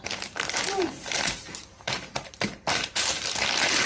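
Plastic bags and food packaging crinkling on and off as groceries are picked up and moved.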